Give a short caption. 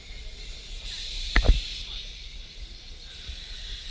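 Vintage electric tram running along its track, heard from the open top deck: a steady hiss over a low rumble.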